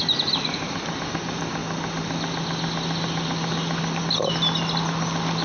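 A steady low hum with a few short, high chirps, and a brief louder sound about four seconds in.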